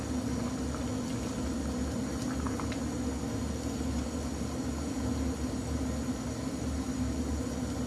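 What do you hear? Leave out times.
Chicken and mung bean soup simmering in a stainless steel pot on a gas burner: a steady bubbling and burner rumble.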